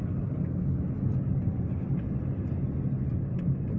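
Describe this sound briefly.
Car running with a steady low rumble of engine and road noise.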